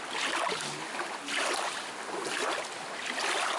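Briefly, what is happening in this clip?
Small waves lapping at the edge of a lake's sandy shore.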